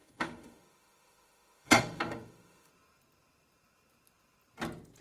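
A few knocks and thumps, the loudest a sharp one about one and a half seconds in, followed by a faint steady high whine that cuts off with another thump near the end.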